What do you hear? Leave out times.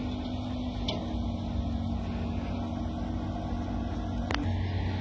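A steady engine hum from afar.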